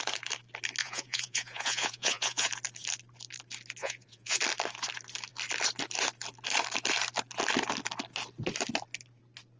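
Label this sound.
card pack wrapper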